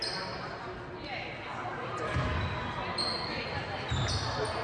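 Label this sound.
basketball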